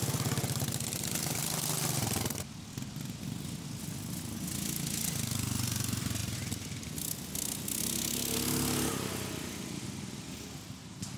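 Racing ride-on lawn mower engines revving as the mowers pull away, loud and close. About two and a half seconds in the sound drops suddenly to engines farther off, which swell louder again for a moment about two-thirds of the way through.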